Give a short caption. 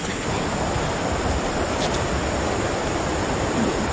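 Steady rush of flowing water from a rainforest river and waterfall.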